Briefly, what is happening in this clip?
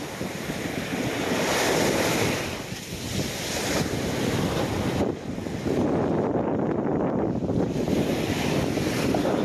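Waves breaking and washing through foamy shallows, in loud rolling surges, with wind buffeting the microphone.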